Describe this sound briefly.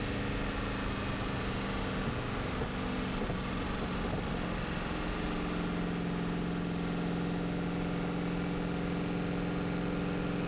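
Turbocharged Nissan 300ZX (Z31) engine running as the car cruises, heard from a camera mounted outside the car under heavy wind and road noise.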